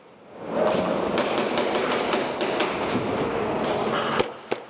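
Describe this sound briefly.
Airsoft gunfire.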